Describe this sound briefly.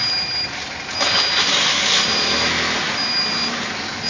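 Forklift engines running, with a forklift's warning beeper sounding in short, evenly spaced beeps.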